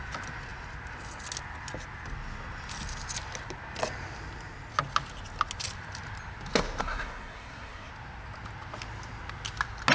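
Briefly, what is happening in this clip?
Small clicks, ticks and rustles of hands handling and twisting wires in an engine wiring harness.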